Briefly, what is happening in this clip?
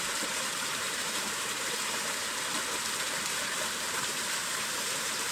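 Small mountain waterfall: water splashing down over rock in a steady, even rush.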